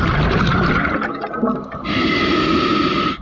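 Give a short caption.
Scuba diver breathing through a regulator underwater.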